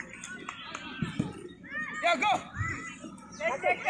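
A person shouting "Go! Come" about two seconds in, loud and brief, over faint background voices and a few soft knocks.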